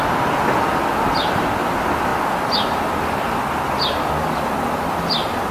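A bird repeating a short, high, falling chirp five times, about every second and a half, over a steady background noise.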